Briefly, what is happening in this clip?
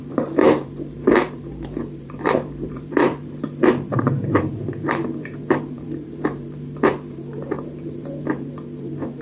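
Close-miked wet mouth sounds of someone eating a spoonful of strawberry yogurt.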